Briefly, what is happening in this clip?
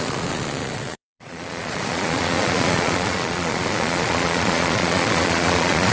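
Steady rushing of a rocky mountain stream cascading over boulders.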